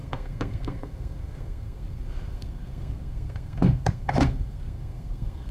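Buttons on a reversing-camera monitor being pressed with a finger: a few light clicks, then three sharper taps close together about three and a half seconds in.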